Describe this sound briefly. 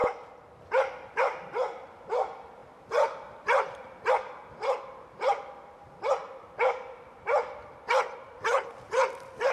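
Hunting dog bay-barking at a wild boar, holding it at bay.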